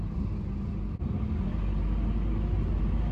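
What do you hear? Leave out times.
Interior of a moving Scania K230UB city bus: its rear-mounted nine-litre five-cylinder diesel engine running under way, with road and tyre rumble.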